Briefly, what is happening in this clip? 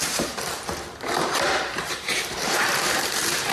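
Plastic bag crinkling and rustling as a bag of clip-on igniters is handled and pulled out of its cardboard box, with small clicks and knocks throughout.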